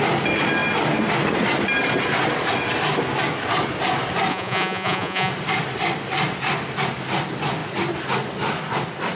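Passenger train car rolling slowly past, with a rapid, even clicking about three times a second over a rumble and rub, fading as it moves away.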